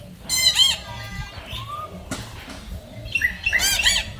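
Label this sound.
monkey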